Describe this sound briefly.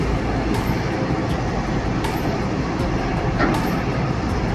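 Steady rumble and rush of a ship underway, heard from its open deck, with a few faint clicks.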